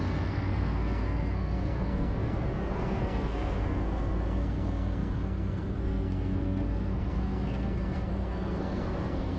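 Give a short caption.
Heavy diesel engines of a dump truck and a Caterpillar hydraulic excavator running steadily.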